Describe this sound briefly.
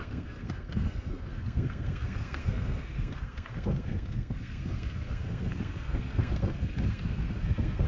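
Wind rushing over an action camera's microphone on a moving mountain bike, with the scattered knocks and rattles of a Canfield Brothers EPO hardtail riding over a rough dirt trail.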